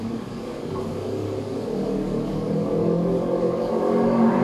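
A motor vehicle's engine that grows louder over a few seconds, peaks near the end and then fades, over a steady low hum.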